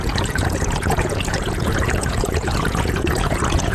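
River water trickling and splashing in a dense crackle, over a low rumble.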